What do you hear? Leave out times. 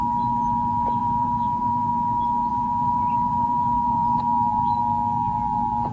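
Emergency Alert System attention signal played through a TV speaker.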